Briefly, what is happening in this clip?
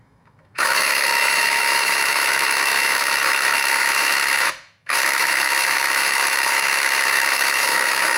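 Ryobi PSBID01 brushless compact impact driver hammering on a truck lug nut torqued to 120 ft-lb.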